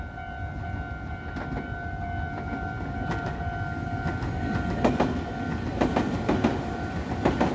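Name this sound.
train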